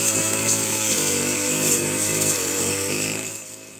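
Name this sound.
brush cutter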